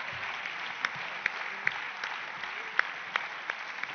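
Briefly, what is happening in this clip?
Conference audience applauding steadily.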